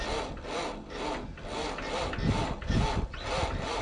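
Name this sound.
footsteps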